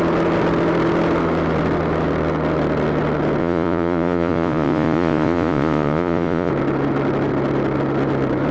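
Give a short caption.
Motorcycle engine running steadily at cruising speed, heard from the bike.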